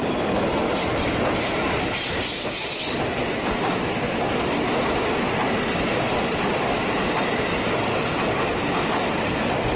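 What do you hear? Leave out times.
JR West 223 and 225 series electric train running in along the platform with a loud, steady rumble of wheels on rail.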